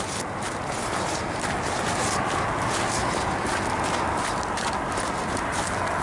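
Footsteps walking through grass and dry brush: a steady rustle with many irregular short steps and snaps.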